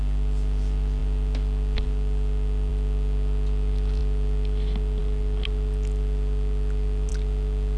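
Steady electrical mains hum with a stack of overtones, picked up in the narration's recording chain, with a couple of faint clicks about two and five and a half seconds in.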